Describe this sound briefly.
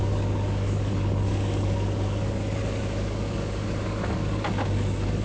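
JCB 3DX backhoe loader's diesel engine running steadily under load while the backhoe digs a trench and dumps soil, with a few sharp clanks of the bucket and arm.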